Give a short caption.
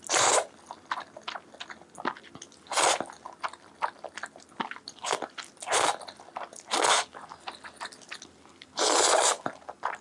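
Close-miked noodle slurping and chewing.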